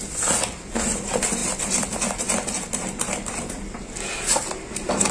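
Silicone spatula stirring a thick condensed-milk cream in a ceramic-coated pot: soft, irregular scrapes and pats a few times a second. The cream is thickening but has not yet reached setting point.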